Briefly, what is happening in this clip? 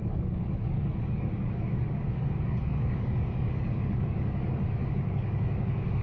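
Meitetsu 1200 series electric train running at speed, heard from inside the passenger car: a steady low rumble of wheels on rail with scattered clicks.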